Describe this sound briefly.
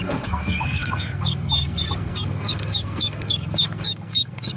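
Ducklings peeping.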